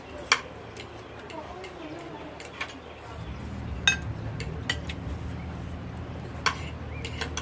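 Metal cutlery clicking and clinking against china plates as food is cut and eaten, in scattered sharp clicks, one of them ringing briefly near the middle. A low steady hum comes in about halfway.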